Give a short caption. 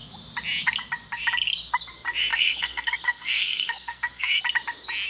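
Frog chorus of yellow treefrogs.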